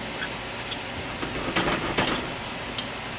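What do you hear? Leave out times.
Onion-tomato masala frying in a metal pot with a steady sizzle.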